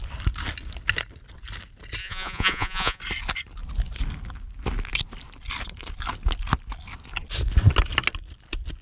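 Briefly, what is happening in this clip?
Close-miked eating: crisp crunching bites and wet chewing of crispy-coated fried chicken and a sausage, in irregular clusters with short pauses between bites.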